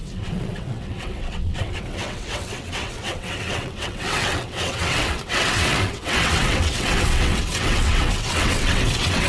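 Cloth wash brushes of an automatic tunnel car wash scrubbing and slapping against the car's body and glass along with water spray, heard from inside the car; the scrubbing grows louder about halfway through.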